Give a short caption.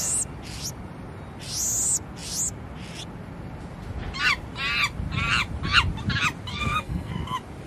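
Monkey calls: repeated short, high-pitched shrieks and chatters in clusters.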